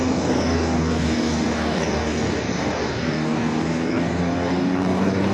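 Motorcycle engine running steadily at part throttle in second gear, with wind rushing over the helmet microphone. The engine note sags slightly about halfway through and climbs back toward the end.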